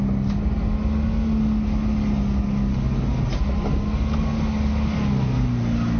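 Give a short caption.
Truck's diesel engine heard from inside the cab, running steadily under way.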